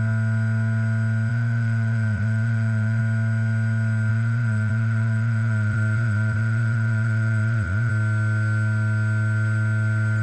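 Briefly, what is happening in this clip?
Electric motor and propeller of a HobbyZone Super Cub RC plane in flight, heard up close from a camera mounted on the plane: a loud, steady buzzing drone at constant cruise throttle.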